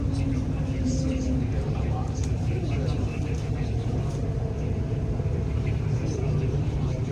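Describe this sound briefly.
Interior of an MTR East Rail Line R-train carriage: the train running slowly alongside a station platform, a steady low rumble of running gear, with faint voices in the background.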